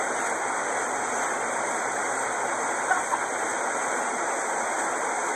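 Steady rushing of a waterfall, with a brief faint voice about two and a half seconds in.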